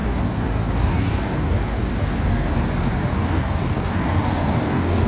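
Steady traffic noise on a rain-wet city street: passing cars making an even rumble and hiss.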